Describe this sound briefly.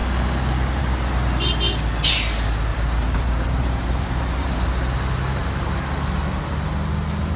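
Heavy truck engine idling in traffic, a steady low rumble.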